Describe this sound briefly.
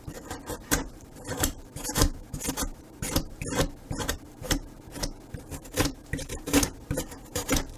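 A No. 11 surgical blade carving the wooden corner of a model airplane fuselage, shaving through the sheeting and triangular stock.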